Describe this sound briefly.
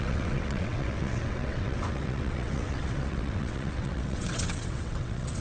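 Tow truck engine running at a steady speed while its winches pull a vehicle out of a ditch.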